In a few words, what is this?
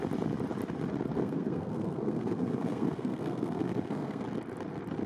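car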